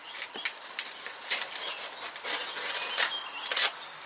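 Cardboard box flaps being pulled open by hand, giving a string of sharp crackles and scrapes, the loudest a little over three seconds in.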